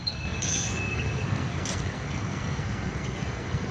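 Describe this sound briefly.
Steady rumbling street noise around a roadside food stall.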